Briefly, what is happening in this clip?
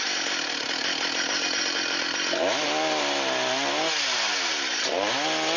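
A chainsaw in a sawhorse cutting frame revs up and down again and again as it cuts through logs.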